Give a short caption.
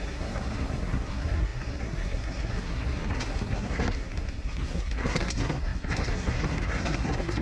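Mountain bike ridden along a dirt singletrack: wind rushing over the camera microphone and tyres rolling on dirt, with scattered knocks and rattles of the bike over bumps.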